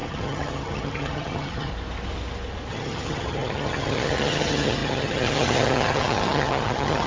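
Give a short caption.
Road and wind noise rushing past a camera carried fast just above rough concrete pavement.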